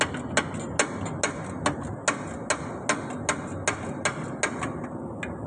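Sharp, evenly spaced taps, about two or three a second, as a stuck hydraulic return filter on a Toyota 8FB15 forklift is worked loose. The taps thin out near the end, over a steady background hum.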